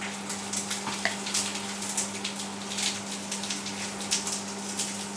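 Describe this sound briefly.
Breaded tofu slices frying in fat in a pan, sizzling with a steady crackle, over a steady low hum.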